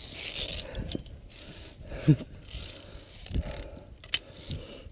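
Via ferrata carabiners clicking and scraping against the steel safety cable as a climber moves along it and re-clips, a few sharp metallic clicks.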